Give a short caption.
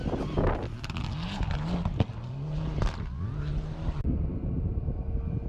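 Rally cars at full throttle on a gravel stage, engines revving up and down through gear changes.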